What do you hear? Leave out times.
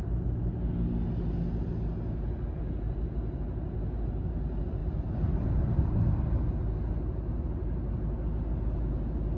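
Steady low road and engine rumble inside a moving car's cabin.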